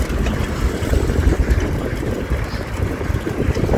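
Wind buffeting the microphone of a camera moving along a street: a steady, low rumbling noise.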